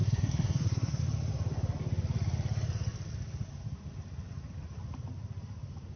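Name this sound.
vehicle engine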